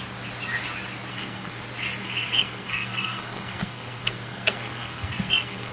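Khaki Campbell ducklings peeping: short, high calls, two in quick succession at the start and a few more scattered later, with a few faint ticks in between.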